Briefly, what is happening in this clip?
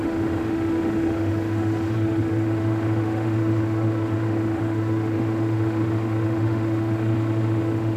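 Cockpit noise of a Cessna Citation business jet rolling out on the runway after landing: a steady hum over a low rumble.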